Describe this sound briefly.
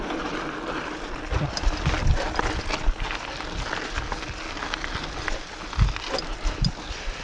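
Mountain bike riding downhill on a dirt singletrack: a steady rush of tyre noise on loose dirt, broken by frequent short knocks and rattles as the bike goes over bumps.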